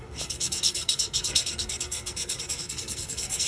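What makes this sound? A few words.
marker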